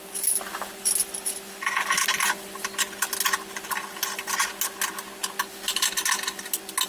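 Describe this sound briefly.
Two screws being turned in by hand to fasten a handle to a telescope base: an irregular run of small metallic clicks and scrapes from the tool working the screws.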